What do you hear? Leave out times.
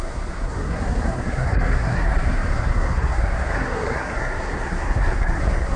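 Gusting wind in a snowstorm buffeting the microphone: a loud, low rumbling rush that swells and eases in gusts.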